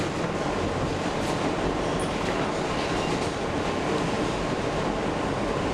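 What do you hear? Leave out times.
NYC subway train running at speed through a tunnel, heard from inside the front car. A steady rumble of steel wheels on the rails is broken by scattered clicks as the wheels pass over rail joints.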